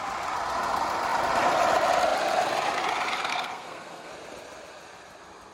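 A 3.5-inch gauge live steam 4-6-0 Ten Wheeler locomotive, with its rider on the car behind, running past close by on the track. It grows louder to a peak about two seconds in, drops off sharply before the four-second mark, and fades as it moves away.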